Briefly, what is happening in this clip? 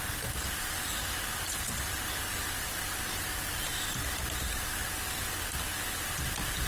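Scattered keystrokes on a computer keyboard, faint clicks over a steady low hum and hiss.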